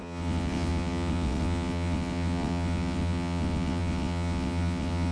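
An engine running steadily close by, with a low, even throb; it starts about half a second in.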